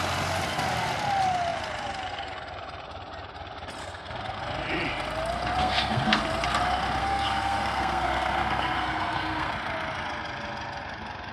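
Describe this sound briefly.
Russian-built tractor's diesel engine running under changing load as its front blade pushes through brush. The engine note swells and eases, with a whining tone that rises and falls several times.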